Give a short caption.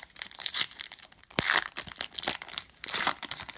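Foil wrapper of a trading-card pack being torn open and crinkled by hand.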